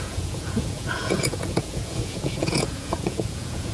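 Scattered light clicks and taps as a hand clamp and an aluminium pedal cover are handled on a car's accelerator pedal, with a few sharper clicks among them.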